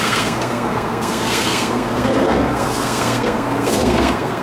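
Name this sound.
spatula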